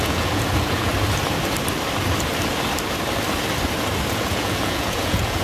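Maple sap at a rolling boil in the wide, flat pan of a homemade evaporator: a steady rushing, bubbling hiss with a few faint ticks.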